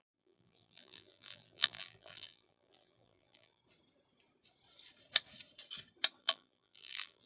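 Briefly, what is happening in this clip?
Knife peeling and cutting a small red onion on a wooden board: irregular sharp clicks and short crackling strokes of the blade through the dry skin and against the board.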